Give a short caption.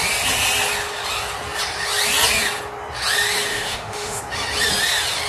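Axial SCX24 1:24-scale RC crawler's small electric motor and gears whining as it drives, swelling and dropping away in several surges, rising and falling in pitch with the throttle.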